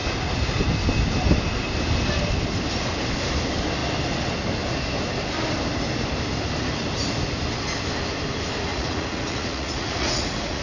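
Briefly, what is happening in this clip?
Intermodal freight train's well cars, loaded with containers and highway trailers, rolling steadily past: a continuous rumble of wheels on rail.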